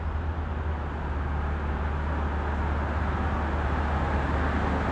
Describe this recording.
Recording of the s Gravendijkwal´s tunnel. Cars of different types and sizes. Recorded with zoom H8